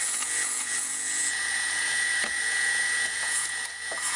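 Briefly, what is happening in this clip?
A few faint handling clicks.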